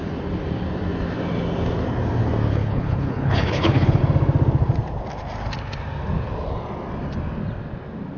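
Street traffic, mostly motorbike engines running past. One passes close and is loudest about three and a half seconds in, then fades away.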